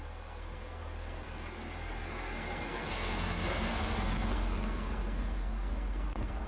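A road vehicle passing, its engine and tyre noise swelling to a peak about three and a half to four and a half seconds in and then easing off, over a steady low rumble.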